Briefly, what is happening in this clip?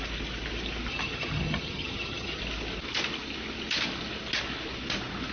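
Machete chopping and splitting a green bamboo pole.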